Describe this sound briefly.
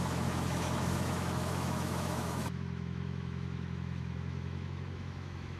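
Farm tractor engine running steadily while it pulls a rotary hay rake through cut grass.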